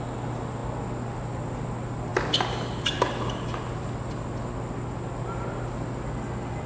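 Tennis ball being struck and bouncing on a hard court: a quick cluster of four sharp pocks about two and a half seconds in, with a couple of fainter ones after, over a steady low hum.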